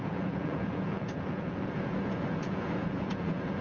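Steady cockpit noise of an airliner on final approach: an even rush of airflow and engine noise, with a few faint ticks.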